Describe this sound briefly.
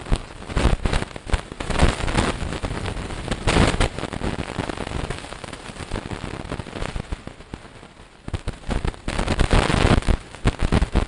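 Loud, irregular crackling and rustling noise from the recording microphone, coming in surges of rapid clicks, with a man's speech buried beneath it.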